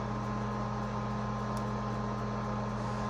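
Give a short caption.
Steady background hum: a low drone with a thin higher tone over an even hiss, unchanging throughout, from a fan, appliance or electrical hum in a small room.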